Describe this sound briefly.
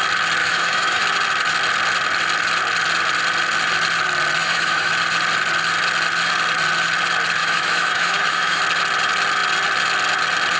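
Top Alcohol Dragster's engine idling steadily at a constant pitch, without revving.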